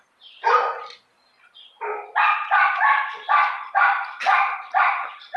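A dog barking over and over in a steady run of about two or three barks a second, starting about two seconds in, with one single bark just before.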